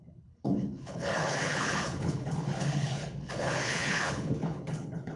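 Hand plane being pushed along a wooden board: two long scraping strokes, the first starting just under half a second in and the second starting about halfway through.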